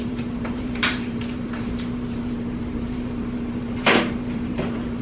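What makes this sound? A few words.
cupboard door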